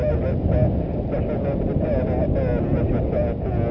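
Wind rushing over a paraglider pilot's camera microphone in flight, a loud continuous rumble. A wavering, warbling tone comes and goes above it.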